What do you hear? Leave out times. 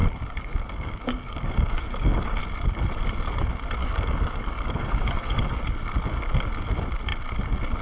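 Mountain bike rolling down a rough dirt trail: a steady rumble of tyres and wind on the microphone.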